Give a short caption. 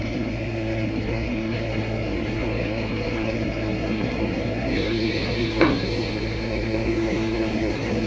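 An engine running steadily at a constant speed, with a few faint knocks over it.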